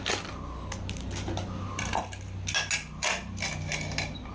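Light metal clinks and taps as a pressure-cooker whistle (weight valve) is handled and fitted onto the aluminium lid of a Hawkins Miss Mary cooker. There are a few separate clinks, one with a short ring about two seconds in, and a quick cluster about three seconds in.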